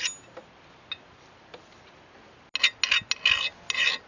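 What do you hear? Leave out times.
A hatchet's steel blade being sharpened by hand with a file.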